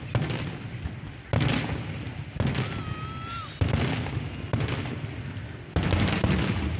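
Aerial fireworks shells bursting overhead: a run of about ten sharp bangs, roughly one a second and irregularly spaced, each trailing off, with a quick cluster of bangs near the end.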